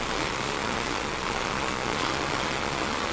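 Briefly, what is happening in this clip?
Steady rushing noise aboard a moving river tour boat, wind and water with a low steady hum underneath.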